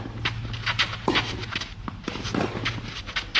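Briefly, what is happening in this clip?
Tennis rally: sharp racket-on-ball hits.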